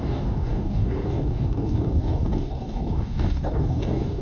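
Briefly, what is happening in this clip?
Steady wind rumble on the microphone of a camera riding on a moving bicycle, with the tyres running over a wet dirt road and frequent short clicks and rattles from the bike.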